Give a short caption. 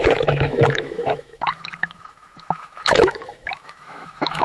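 Underwater sound of people plunging into a swimming pool, picked up by an action camera under the water.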